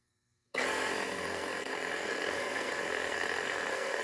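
A Stanley FatMax jump starter's built-in air compressor switches on suddenly about three-quarters of a second in and runs loud and steady, pumping air into a car tyre through a hose on the valve.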